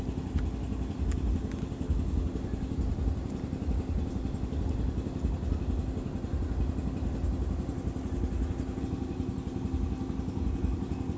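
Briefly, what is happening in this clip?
A small engine running steadily at idle: a low, even hum.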